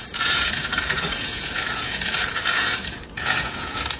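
Dry cat kibble poured onto a stainless steel plate, the pellets rattling on the metal in a steady stream with two brief breaks. It stops just before the end.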